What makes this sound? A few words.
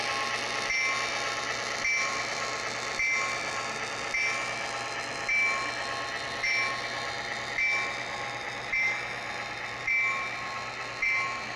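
model train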